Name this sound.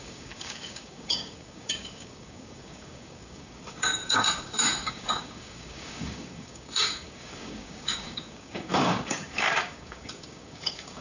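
fork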